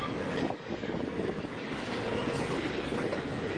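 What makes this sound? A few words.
freight train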